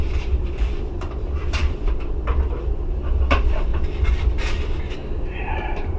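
Spoon clinking and scraping against a saucepan and a bowl as heated beef stew is dished out: a few sharp, separate clinks over a low steady hum.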